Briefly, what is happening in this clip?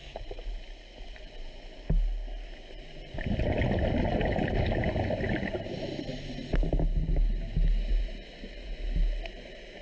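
Underwater sound of a scuba diver's breathing.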